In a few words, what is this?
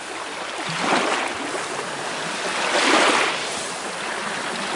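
ocean waves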